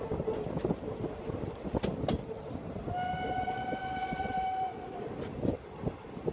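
A steam locomotive's whistle blows one steady note for about two seconds, starting about two and a half seconds in. Under it the train's wheels rumble and click over the rails, heard from one of the carriages.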